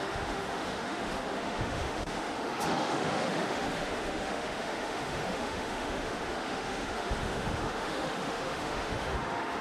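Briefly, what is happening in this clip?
Shallow mountain creek running over rocks: a steady rush of water.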